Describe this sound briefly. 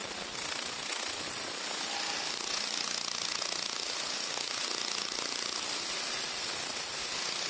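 Ultrasonic vibrating sieve machine running: a steady mechanical buzz with a constant high hiss over it.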